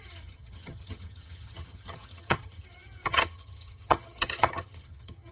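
Steel coil spring inside a centrifugal casting machine being pushed and slid along by hand tools: scattered sharp metal clicks and knocks, with three short squeaks that bend in pitch.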